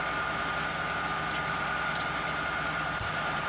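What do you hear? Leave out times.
An engine running steadily, with a steady high whine over a low hum and a few faint clicks.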